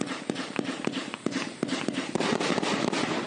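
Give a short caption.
A Furor Dark Night FC30150M fireworks cake (150 shots, 30 mm) firing a dense, rapid run of shots and bursts.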